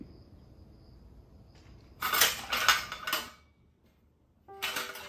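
Dishes and metal trays clattering against a stainless-steel dish-drying rack as they are lifted out. The clatter comes in two spells, starting about two and a half seconds in and again about four and a half seconds in.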